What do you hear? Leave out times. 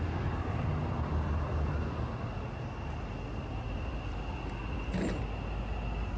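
Cars and a motorbike passing on a highway, a steady noise of tyres and engines that swells and eases as vehicles go by.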